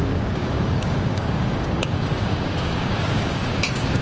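Steady wash of sea surf breaking on the beach, mixed with wind rumbling on the microphone. A few light clicks, spoons against bowls, sound over it, the clearest near the end.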